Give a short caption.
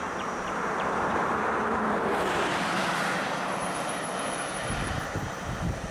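Motor vehicles driving past on a paved road: two passes, each swelling and fading.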